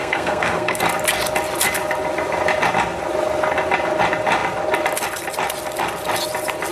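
Crisp, hollow fuska (pani puri) shells crackling and clicking as they are handled and dropped into the metal hopper of a meat grinder, with many sharp taps of shell on metal.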